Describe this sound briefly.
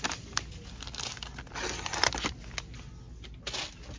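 Plastic product packaging crinkling and clicking as it is handled and taken off store pegboard hooks, in irregular short rustles over a low steady hum.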